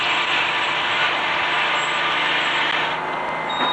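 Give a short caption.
Antique Frick circular sawmill running steadily, a loud machine hum with several held pitches.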